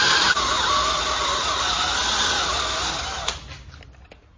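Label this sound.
angle grinder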